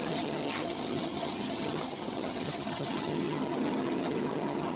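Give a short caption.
Wind rushing over the microphone of a camera carried by a skier heading downhill, loud and steady, with the repeated hiss and scrape of skis turning on packed snow.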